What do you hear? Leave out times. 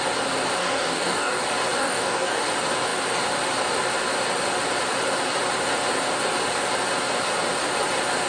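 Water-filled ultrasonic cleaning tank running.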